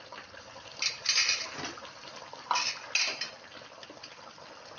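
Metal spoon clinking and scraping against a metal karahi in a few short clattering bursts, about half a second in and again around two and a half seconds in, over a faint steady hiss.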